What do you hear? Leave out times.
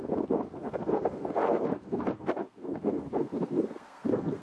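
Wind buffeting the microphone in gusts, a low rumbling rush that swells and drops off repeatedly.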